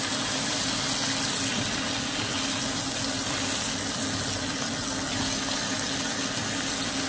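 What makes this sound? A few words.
frying meat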